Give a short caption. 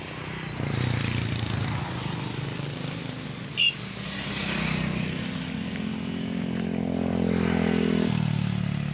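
A small engine running, growing louder and shifting pitch a few times as it comes and goes.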